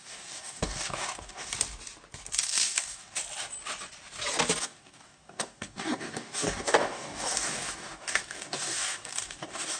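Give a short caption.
Pre-cut foam board strips being broken free and peeled out of their slots from the paper backing, with the foam sheets handled on a table: a long run of irregular crackles and clicks.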